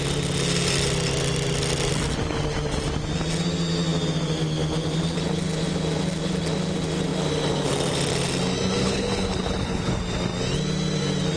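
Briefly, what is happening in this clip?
X525 quadcopter's four 1000 kV brushless outrunner motors spinning 10x4.5 props in flight.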